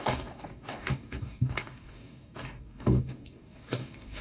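Paper colouring books being handled: soft rustles and light knocks, with a louder dull thump about three seconds in as a book is swapped or set down.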